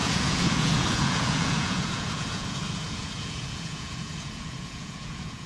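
Freight train of timber-laden open gondola wagons rolling past on the rails: a steady rumble of wheels on track that fades as the last wagons pull away.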